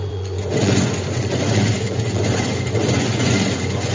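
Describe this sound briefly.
Sewing machine stitching through folded leather-look fabric.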